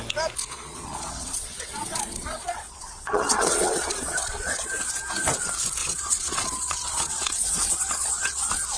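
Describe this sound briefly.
Police body-camera audio of a chase.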